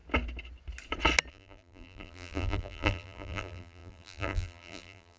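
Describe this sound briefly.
Irregular sharp clacks and knocks from an airsoft rifle, picked up by a camera mounted on the gun.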